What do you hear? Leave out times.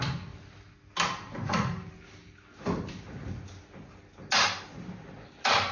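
High-lift jack being pumped to raise a heavy truck.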